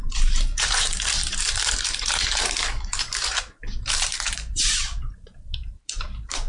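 Trading cards being handled by hand: a quick run of clicks and rustles as card slides and snaps against card while a freshly opened pack is sorted through, with a short pause about three and a half seconds in.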